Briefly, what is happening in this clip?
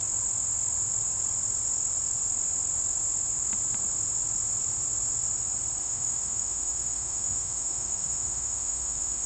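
Steady, high-pitched chorus of insects trilling without a break.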